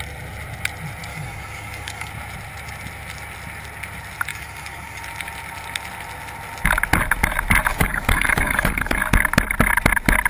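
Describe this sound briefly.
Underwater sound picked up through a camera housing while spearfishing.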